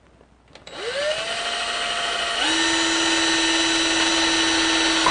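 Cordless drill starting about half a second in, spinning up to a steady whine as it bores a rivet hole through a knife sheath; its pitch steps up a little about halfway and it begins to slow at the very end. The bit is one the driller finds dull and a little bent.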